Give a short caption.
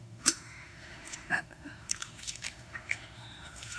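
Raw mutton pieces being washed by hand in water in a steel bowl: irregular splashing, sloshing and dripping as handfuls of meat are stirred, lifted and squeezed.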